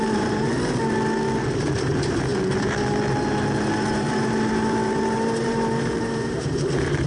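Volvo 240 rally car's engine running hard at high revs, heard from inside the cabin, with tyre and gravel noise from the loose road surface. The engine note dips briefly about six and a half seconds in.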